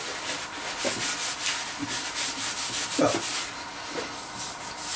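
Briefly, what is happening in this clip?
Paper napkin rustling and rubbing as hands are wiped with it.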